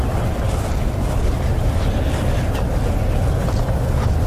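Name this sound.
ambient rumble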